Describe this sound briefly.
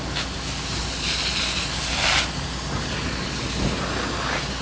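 Fire hose streams hissing steadily as they spray water onto burning brush.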